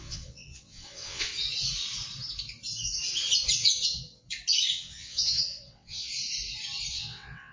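Dry mixed bird seed rustling and hissing in bouts of a second or two as hands stir and scoop it in a plastic basin, with lovebirds chirping.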